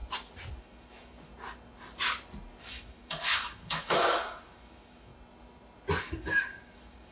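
Metal bench scraper scraping across a floured wooden board, scooping up and loosening cut potato gnocchi, in a series of short scrapes with soft knocks on the wood. The loudest, longest scrape comes about halfway through.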